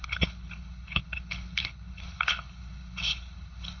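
A sheet of printer paper folded into a paper airplane being creased by hand along the wing fold. Soft rustling with a few sharp paper crackles, the two loudest a little before and just after halfway.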